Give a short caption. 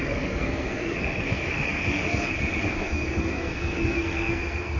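M8 electric commuter train pulling out of the station, wheels rumbling on the rails with a faint motor whine that rises in pitch as it gathers speed.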